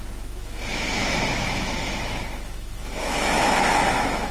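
A person breathing audibly through the nose in a yoga pose: two long, slow breaths, the second a little louder.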